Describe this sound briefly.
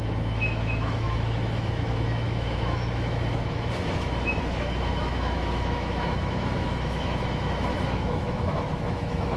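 Diesel engine and drivetrain of an articulated city bus, heard from inside the passenger cabin while it is being driven: a steady low drone with road noise.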